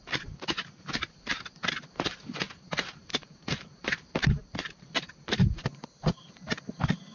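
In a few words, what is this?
hoe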